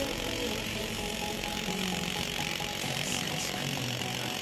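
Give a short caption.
Electric demolition hammer (INGCO) with a chisel bit pounding into broken concrete, giving a loud, steady, rapid hammering rattle.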